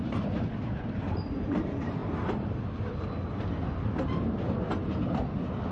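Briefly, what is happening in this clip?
Freight train of loaded steel-plate flatcars rolling past with a steady rumble.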